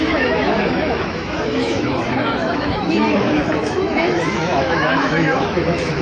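Several people talking over one another: overlapping chatter with no single clear voice.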